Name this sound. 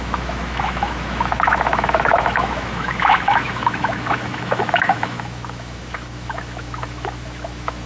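ship hull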